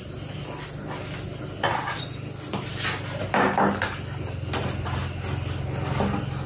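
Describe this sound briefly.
Crickets chirping: a steady high drone with repeated trains of rapid pulsed chirps. Several sharp knocks or clatters sound now and then.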